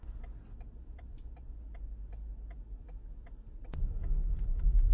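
Inside a moving car: a steady low engine and road rumble with a turn signal ticking evenly, about two and a half ticks a second. About four seconds in, the rumble grows much louder.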